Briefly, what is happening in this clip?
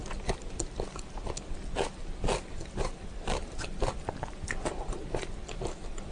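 Close-miked eating of spicy seasoned raw oyster salad (saenggul-muchim) with vegetables: steady chewing and biting, with many small clicks and crunches.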